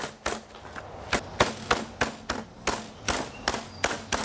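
Handheld meat tenderizer pounding a butterflied beef tenderloin flat through plastic wrap on a metal sheet pan: a steady run of strikes, about three a second.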